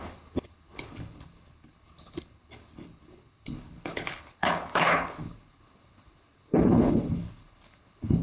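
Metal tool clicking and scraping inside the cast body of a 1930s Lake & Elliot screw jack, then a series of metal clinks and heavy thunks as the jack and its parts knock against the workbench, the loudest about seven seconds in.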